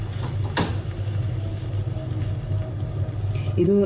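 Silicone spatula working thick jackfruit jam in a nonstick pan, with one sharp tap about a second in, over a steady low hum.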